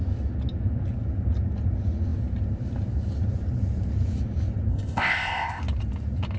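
Steady low rumble inside a stationary vehicle's cabin, typical of the engine idling. A brief, louder noisy sound comes about five seconds in.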